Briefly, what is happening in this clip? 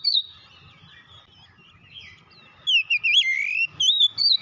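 Oriental magpie-robin (kacer) singing.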